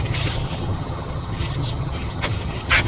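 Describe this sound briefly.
Steady high-pitched chirring of insects, with trains of rapid fine ticks that come and go, over a low background rumble.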